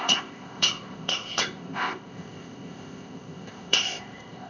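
A spoon knocking and scraping against a stainless steel saucepan while cooked rice is scooped out: several separate clinks in the first two seconds and one more near the end.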